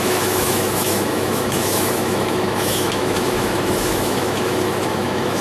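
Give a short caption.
Steady electric hum of a running kitchen oven, likely its fan motor, with a few faint clicks as the timer buttons on its control panel are pressed.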